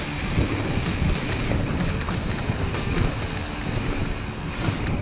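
Mountain bike ridden over packed-dirt rollers: wind buffeting the handlebar camera's microphone and the tyres rumbling on the dirt, with scattered clicks and rattles from the bike.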